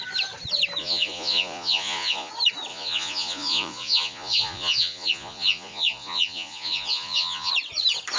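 Backyard chickens clucking and calling, over a fast, steady run of short high chirps that fall in pitch, about five a second.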